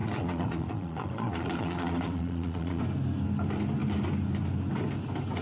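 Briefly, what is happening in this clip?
LiuGong crawler excavator's diesel engine running steadily.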